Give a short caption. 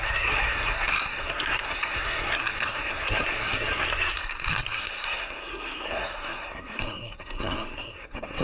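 Axial Yeti electric RC rock racer driving over rough grassy ground, picked up by a camera mounted on the truck: a dense rush of drivetrain, tyre and terrain noise.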